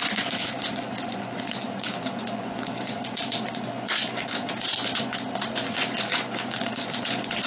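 Foil Pokémon booster pack wrapper being crinkled and torn open by hand: a dense run of sharp crackles and rips, loudest around the middle.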